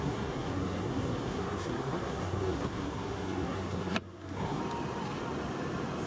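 Steady noise inside a moving car driving through deep snow. About four seconds in there is a sharp click and a brief dip in level.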